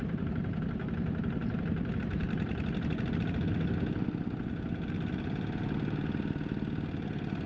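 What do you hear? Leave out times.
Single-cylinder diesel engine of a Kubota ZT140 two-wheel walking tractor running steadily under load while hauling a trailer of rice sacks through mud.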